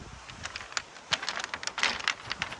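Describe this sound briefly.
Footsteps on a beach of large rounded pebbles.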